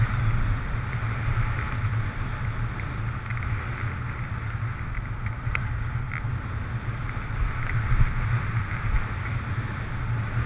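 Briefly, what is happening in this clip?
Skis hissing and scraping over snow on a downhill run, with wind rumbling on the microphone.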